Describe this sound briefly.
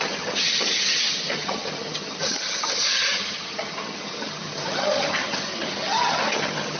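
Automated bag-making machine running with a steady mechanical clatter.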